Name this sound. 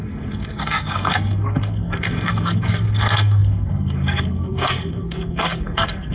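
hoof pick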